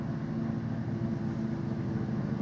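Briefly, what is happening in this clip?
Steady drone of an engine or motor running, growing slightly louder.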